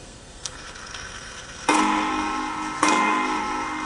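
Ansonia mantel clock striking: two ringing blows about a second apart, each dying away slowly, after a faint click. The clock is left to finish its full strike as the hands are advanced, to bring the count of the strike into step with the hands on a clock with no self-correcting mechanism.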